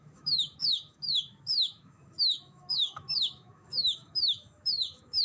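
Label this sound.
chick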